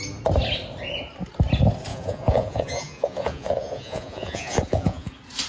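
Close handling noise: uneven knocks, scrapes and rustles right at the microphone, with a few short bird chirps from the cockatiels at the nest.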